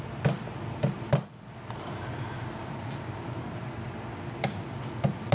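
A claw hammer tapping nails through the edge of a beaver hide into a wooden stretching board: six sharp taps, three close together about half a second in and three more near the end.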